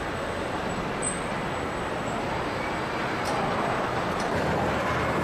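Steady machinery noise of a car-body assembly line, with industrial robots and conveyors running. A deeper low hum comes in about four and a half seconds in.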